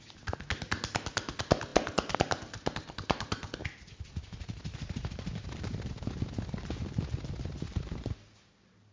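Rapid percussive tapping massage: a barber's hands striking the customer's neck and head in a fast, continuous run of slaps. The strikes start about half a second in and are crisp and bright at first. About halfway through they turn duller and lower, then stop abruptly near the end.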